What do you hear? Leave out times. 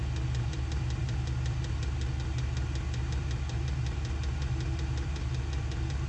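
SILVEL diesel air heater running steadily at its full heat setting while its heat exchanger comes up to temperature: the even hum of its blower fan and burner over a deep low drone.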